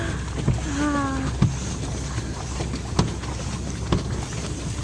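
Small boat's motor running at low speed with a steady low rumble, sharp thumps about once a second, and wind on the microphone. A short falling voice sound comes about a second in.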